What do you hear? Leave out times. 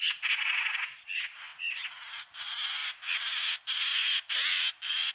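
Magpies chattering: fast, dry rattling calls.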